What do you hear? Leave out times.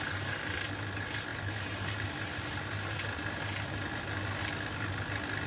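Shoe repairer's finishing machine running steadily with a low motor hum while a leather sole is sanded on its sanding wheel, the rasping hiss coming and going as the sole is pressed on and lifted off.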